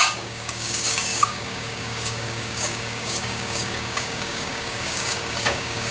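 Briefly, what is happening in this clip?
Metal spatula scraping and stirring a thick chana dal paste around an aluminium kadai: a continuous run of rasping scrapes and light clicks against the pan.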